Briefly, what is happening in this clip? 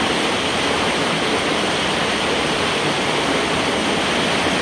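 Floodwater rushing steadily through a corrugated metal culvert pipe, splashing around a person crouched in it. This is backed-up water draining through now that the beaver dam blocking the pipe is being pulled out.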